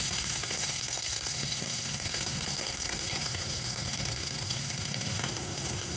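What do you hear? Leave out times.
Flux-cored arc welding.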